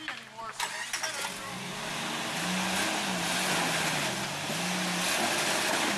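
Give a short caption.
Jeep Wrangler YJ engine running at low speed while rock crawling, repeatedly revving up and easing off as the tires work over rocks. Scattered knocks and scrapes from the tires and underbody on the rocks.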